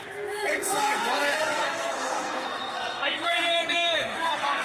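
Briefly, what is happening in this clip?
Large arena hall full of overlapping shouts from spectators and coaches around the mats, with crowd chatter underneath.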